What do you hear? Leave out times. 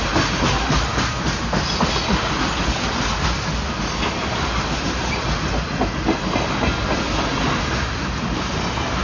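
Freight train of refrigerated juice boxcars rolling past: a steady rumble of steel wheels on rail, with scattered clicks and knocks as the wheels cross rail joints.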